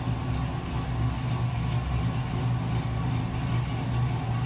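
Chevrolet Camaro SS's 6.2-litre V8 idling steadily at operating temperature, with the electric radiator cooling fans running, heard from inside the cabin.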